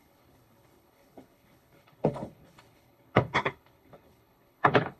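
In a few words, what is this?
household objects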